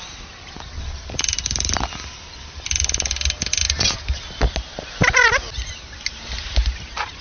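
Socket wrench clicking rapidly in two short runs as the magneto flywheel nut is tightened on a Bajaj Pulsar 150 DTSI crankshaft, during refitting of the flywheel. A few sharp metal knocks and a brief squeak that rises and falls follow as the aluminium side cover is handled.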